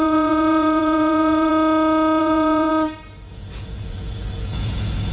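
Diesel locomotive air horn sounding one long, loud, steady blast of about three and a half seconds, heard from inside the cab. After it the locomotive's diesel engine idles with a low steady rumble.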